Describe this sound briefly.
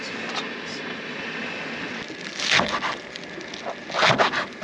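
Camp knife chopping vegetables and herbs on a wooden cutting board.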